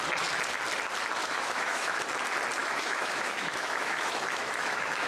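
Audience applauding steadily after a speech, many hands clapping together, fading out just at the end.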